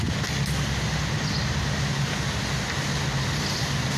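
Steady low hum of outdoor background noise, with a few faint clicks about half a second in.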